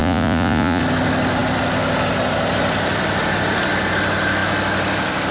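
Old Ford truck's engine idling steadily, heard close up under the open hood.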